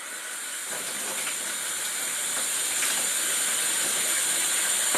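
Tap water running from a bathroom faucet through a fill hose into the plastic wash tub of a Panda B45 portable twin-tub washing machine: a steady hiss that grows a little louder as the flow comes up.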